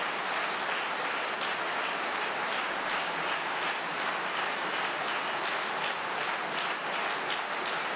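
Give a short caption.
Large hall audience applauding steadily and at length, a sustained ovation welcoming a guest speaker.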